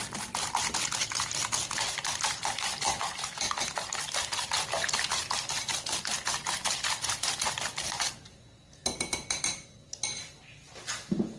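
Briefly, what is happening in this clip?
Wire whisk beating egg whites in a ceramic bowl.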